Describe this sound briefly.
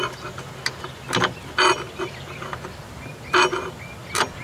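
Irregular metallic clicks and scrapes, some ringing briefly, as the flat end of a lug nut wrench turns the star-wheel adjuster of a 1998 Chevy Lumina's rear drum brake to expand the brake shoes.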